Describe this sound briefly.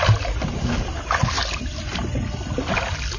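Trammel net being hauled in by hand from a small boat: irregular splashes, drips and knocks against the hull over a steady low rumble.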